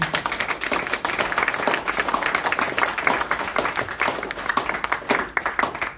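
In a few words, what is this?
applause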